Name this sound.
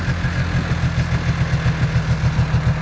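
snowmobile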